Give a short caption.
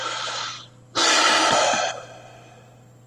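A man breathing between sentences: a quieter breath in.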